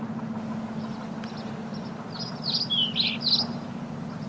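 A small songbird sings a short quick run of chirping notes just past the middle, over a steady low hum.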